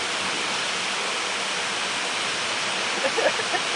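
Steady rushing water of a waterfall, an even wash of noise with no break.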